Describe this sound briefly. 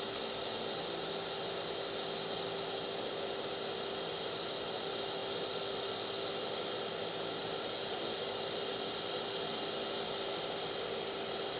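Steady hiss and buzz of a DC TIG welding arc on stainless steel at about 75 amps, from an Everlast PowerPro 164i inverter welder.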